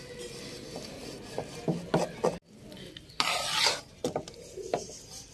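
A serving spoon stirring and scraping cooked biryani rice in a large metal pot, mixing the coloured layers, with a few light clinks of the spoon against the pot. The loudest scrape comes about three seconds in.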